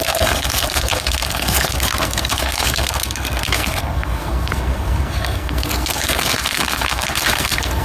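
Clear plastic bag of a clutch slave cylinder repair kit crinkling as it is handled and its parts are taken out, in two spells of crackling that die away about seven and a half seconds in.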